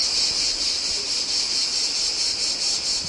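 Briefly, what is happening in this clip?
Crickets chirping in a steady chorus, a high, rapid, evenly pulsing trill.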